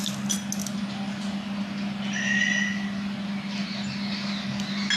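Spoon stirring grated coconut and sugar in a kadai, heard as faint scraping and a few light clicks over a steady low hum. About two seconds in, a short high call holds one pitch for under a second.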